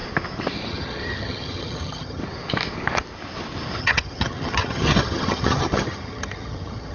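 Scattered sharp crackles and snaps of dry leaves and twigs on the forest floor, a few single ones and a close pair about halfway through, over a faint steady forest background.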